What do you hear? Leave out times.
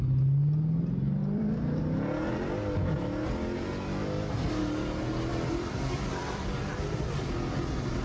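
Dodge Challenger Scat Pack's 392 Hemi V8, heard from inside the cabin, winding down as the car slows.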